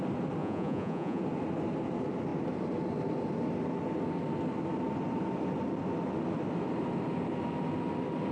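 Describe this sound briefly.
Jet airliner engines heard from inside the passenger cabin during the climb after take-off.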